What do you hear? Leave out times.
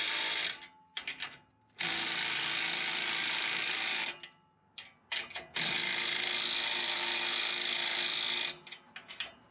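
Cordless power tool driving the nuts of exhaust pipe clamps tight.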